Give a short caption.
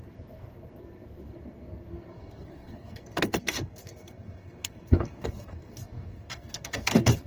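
Steady low hum of a stopped vehicle's running engine heard from inside the cab.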